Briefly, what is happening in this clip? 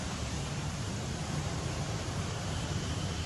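Steady rushing outdoor background noise with a low rumble underneath and no distinct events.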